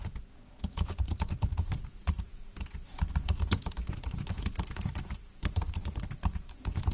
computer keyboard typing
writer, keystroke, key, type, hacking, laptop, business, computer, office, typing, keys, clicking, keyboard